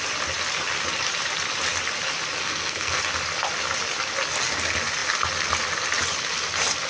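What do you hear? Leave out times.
Chicken pieces frying in a pan of bubbling oil and juices, a steady sizzle, with a few light taps of a fork against the pan.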